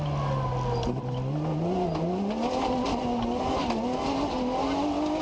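BMW M3 engine in a TMC off-road racing car, heard from inside the car. The engine note falls for about a second and a half, then climbs again with a short dip about one and a half seconds in, and holds high, slowly rising, as the car drives on.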